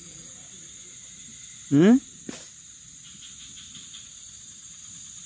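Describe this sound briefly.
Insects trilling steadily and high-pitched.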